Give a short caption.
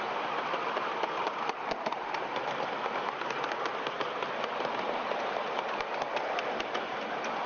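A miniature-railway train hauled by a small steam locomotive running along the track: a steady rushing running noise with scattered sharp clicks of the wheels over rail joints and points.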